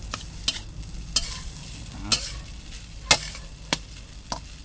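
Fried rice being stir-fried in a thick iron wok: a cooking utensil scrapes and knocks against the pan at irregular intervals over a soft frying hiss.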